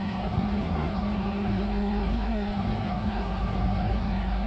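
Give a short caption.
Seibu 4000 series electric train running, heard from inside the car: a steady rumble under a motor and gear whine that slowly rises in pitch as the train gains speed.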